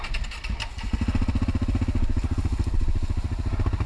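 Off-road motorcycle engine running steadily close by with an even, rapid beat that comes in clearly about a second in, after a few clicks.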